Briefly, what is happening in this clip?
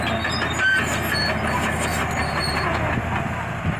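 Caterpillar D6D crawler dozer running under way, its diesel engine droning steadily with the clatter of its steel tracks.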